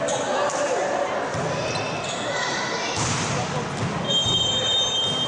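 Echoing voices of players and spectators in a large sports hall during a volleyball match, with occasional ball bounces. Near the end a steady high whistle tone sounds for about a second.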